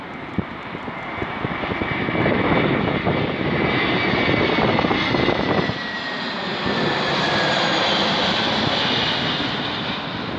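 Airbus A321 jet airliner on landing approach with gear down, passing low: a steady rush of engine noise that swells as it comes near, with a high engine whine that slowly falls in pitch as it goes by.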